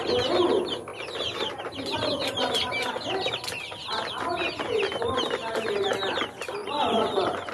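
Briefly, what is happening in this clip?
A flock of young chicks peeping continuously in many short, high, falling chirps, with adult hens clucking lower underneath.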